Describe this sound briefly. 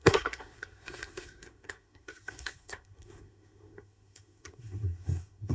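Light handling clicks and knocks inside an open dishwasher.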